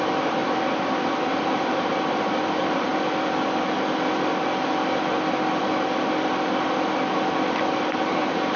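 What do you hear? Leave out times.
Laser engraver running while it engraves a cork sheet.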